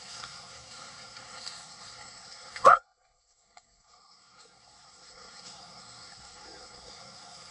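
Steady high hiss of the outdoor background, cut about two and a half seconds in by one loud, short bark-like call, after which the sound drops out completely for about a second before the hiss fades back in.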